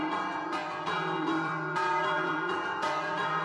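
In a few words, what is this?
church bells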